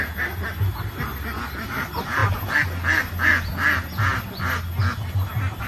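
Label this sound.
duck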